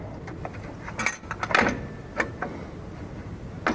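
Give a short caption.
Metal clinks and clicks of drum brake shoes, springs and hardware being handled and fitted onto a 1981 K5 Blazer's rear brake backing plate. The clicks come irregularly.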